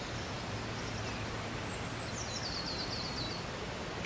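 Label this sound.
birds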